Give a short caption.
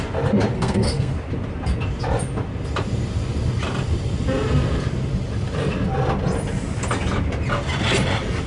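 Passenger train running slowly into a station, heard from inside the carriage: a steady low running rumble with irregular clicks and knocks of the wheels over points and rail joints.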